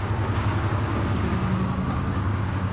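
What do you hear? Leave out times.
A diesel locomotive hauling a passenger train comes closer, its engine's steady low drone growing louder.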